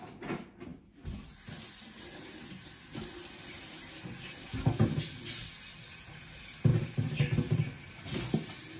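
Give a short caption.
Kitchen tap running into a stainless steel sink while things are washed by hand, with frequent knocks and clatter against the sink.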